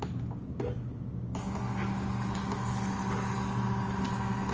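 Built-in thermal recorder of an Edan iM8 patient monitor starting up after the Record key is pressed: a couple of light clicks, then about a second and a half in a steady motor whirr begins as it feeds and prints the paper strip.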